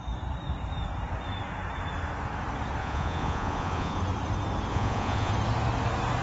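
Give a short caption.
Outdoor ambience.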